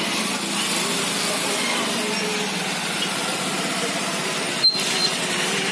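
Engines of trucks and motorcycles running steadily at slow procession pace, under a crowd's voices, with a short pop about four and a half seconds in.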